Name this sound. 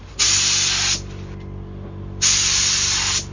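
spray gun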